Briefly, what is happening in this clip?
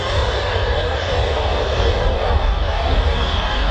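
The four turbofan engines of a Boeing 747-400F freighter at take-off thrust.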